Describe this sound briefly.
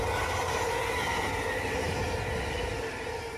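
Greater Anglia Class 720 Aventra electric multiple unit running through the station without stopping.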